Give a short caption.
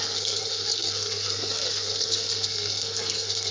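Vegetables and dry fish sizzling in oil in a steel pan: a steady crackling hiss over a steady low electrical hum.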